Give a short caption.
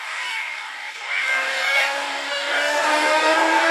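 Racing sidecar outfit's 600cc four-stroke engine running at high revs.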